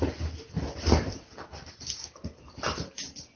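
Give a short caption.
Two beagles play-fighting on a couch: an irregular run of scuffles and bumps against the cushions, mixed with short dog noises of play.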